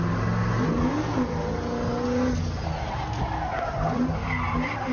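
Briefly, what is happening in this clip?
Turbo Chevrolet Silverado drift truck's engine heard from inside the cab while driving.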